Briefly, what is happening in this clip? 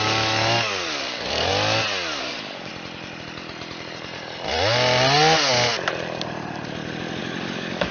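Chainsaw started and run in several bursts, its engine pitch rising and falling as it revs and cuts into a standing tree's trunk.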